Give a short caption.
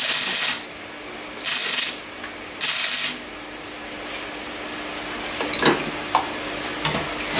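Hammer striking 1 mm steel plate in a quick run of about a dozen blows.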